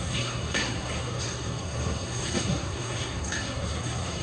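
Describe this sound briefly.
A metal utensil stirring macaroni and cheese in a ceramic bowl: soft scraping and light clinks against the bowl.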